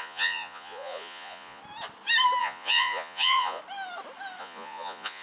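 Four-week-old puppy whining and whimpering in a string of about a dozen short, high, arching calls, loudest about halfway through.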